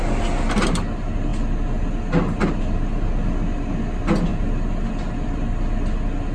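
Canon TM-305 large-format printer feeding its roll paper: a steady motor run with a few sharp clicks and knocks as the paper is moved forward and back to measure that it is straight.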